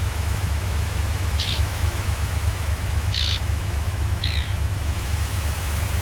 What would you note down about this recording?
Wind in the reeds, in front of the Seine river. The discreet bird is a Eurasian reed warbler.